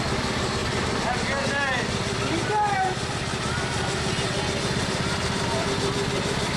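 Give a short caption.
A vehicle engine running at a steady idle, a low even rumble throughout.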